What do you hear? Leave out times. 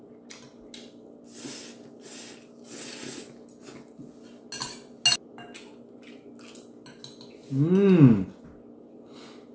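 Chopsticks and a metal spoon clinking and scraping against a ceramic bowl, with the slurping and chewing of rice vermicelli noodles being eaten.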